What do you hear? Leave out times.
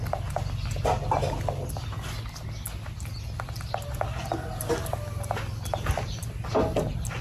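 A macaque grooming a man's hair at close range: scattered small clicks and rustles as its fingers pick through the hair, over a low steady hum.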